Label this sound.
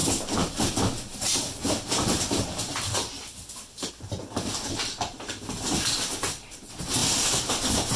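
cardboard box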